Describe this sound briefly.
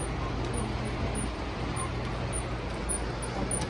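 Large-scale model steam locomotive running on a loop of track: a steady low hum and rumble, with faint voices in the background.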